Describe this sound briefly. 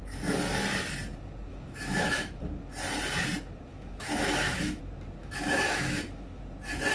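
Bottle gourd (upo) skin being peeled with a hand peeler: a few light scrapes.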